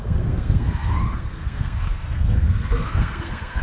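Electric 4WD RC buggies racing: brushless motors whining up in pitch about a second in and again near three seconds, over a steady noisy rush.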